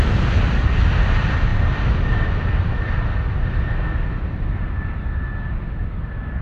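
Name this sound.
rumble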